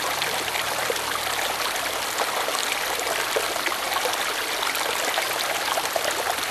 中路坑溪, 桃米里 Puli Township - Stream sound
Stream sound
Zoom H2n Spatial audio
Puli Township, 投68鄉道73號, 13 July 2016